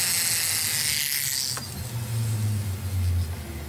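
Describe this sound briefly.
Flex shaft rotary tool spinning a cone burr, countersinking a drilled hole in a metal sheet, run in on-and-off bursts with a wavering high squeal at times as the burr cuts.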